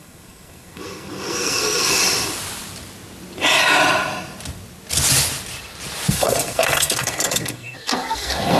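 A woman's breath drawn in and let out in a heavy sigh, then a quick run of clicks and rattles from a car seatbelt buckle being released. Near the end a steady rush of noise starts.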